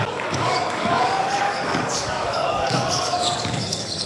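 Arena crowd murmur with a basketball bouncing on a hardwood court.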